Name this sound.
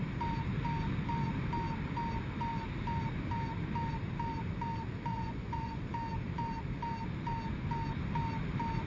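variometer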